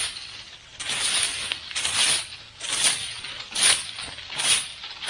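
Dry fallen leaves rustling and crunching in a steady series of swipes, about one every 0.8 seconds, as leaf litter is cleared off the ground.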